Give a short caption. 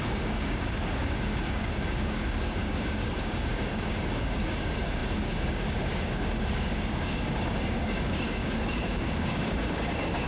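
A long freight train of tank cars and boxcars rolls steadily past close by, its wheels clattering over the rail joints.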